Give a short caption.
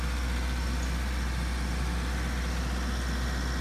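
MQ Power WhisperWatt 25 diesel generator with its Isuzu 2.2 L diesel running at a steady speed, a constant low hum with steady engine tones.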